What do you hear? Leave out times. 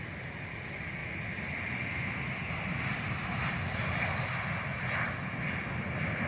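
Jet airliner's engines at takeoff power during the takeoff roll: continuous rushing engine noise with a steady high whine.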